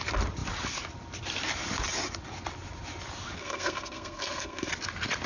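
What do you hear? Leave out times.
Cardboard packaging being handled and opened: soft scraping and rustling of the inner box.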